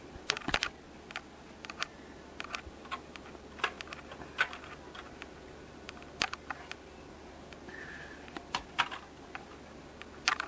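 Irregular sharp clicks and taps, about fifteen of them, some in quick pairs, over a steady low hum.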